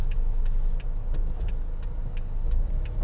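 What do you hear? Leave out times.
Car engine running with a low rumble, heard from inside the cabin.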